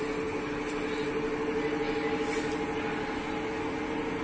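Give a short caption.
LG front-loading washing machine in its spin cycle: a steady motor and drum whine that rises slowly in pitch. This is the normal spin-cycle sound of this machine.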